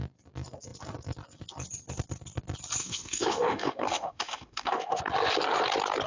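Rustling, rubbing and knocking right against a microphone, as if it is being handled or unclipped. The noise is irregular and grows louder about halfway through.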